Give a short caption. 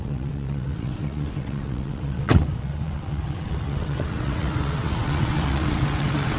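A 5.3-litre V8 engine running steadily.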